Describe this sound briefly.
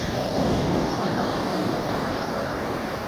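Small ocean waves breaking and washing up a sandy beach.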